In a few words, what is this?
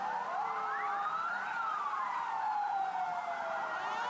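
siren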